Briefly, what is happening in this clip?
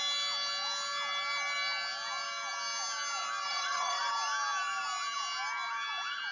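Several escort vehicles' sirens sounding together, overlapping wails and faster yelps that rise and fall over a steady held tone.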